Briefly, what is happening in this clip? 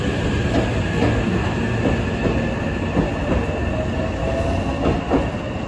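Hankyu 5300-series electric train running slowly along the platform: a steady high whine with scattered irregular clicks and knocks of the wheels over rail joints.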